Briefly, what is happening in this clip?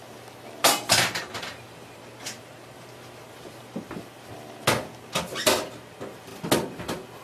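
Handling noise: irregular knocks, clicks and rustles, a dozen or so short sounds with pauses between them.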